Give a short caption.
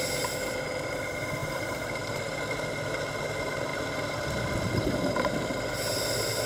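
Scuba diver breathing through a regulator underwater.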